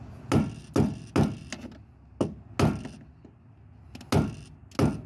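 Screwdriver knocked against a tab of a fuel pump lock ring: about eight sharp, uneven knocks as the ring is driven round to ride over a hump and drop into its locking slot.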